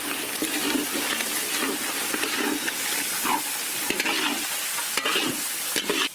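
Sliced tomatoes and green capsicum sizzling as they go into hot oil in a large steel wok, with a few sharp knocks on the pan near the end.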